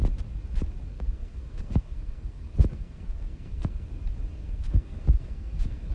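Walking footsteps picked up by a body-held camera, heard as dull thumps about twice a second over a steady low rumble, with a faint steady tone behind.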